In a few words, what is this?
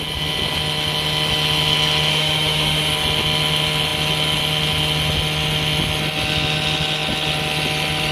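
outboard motor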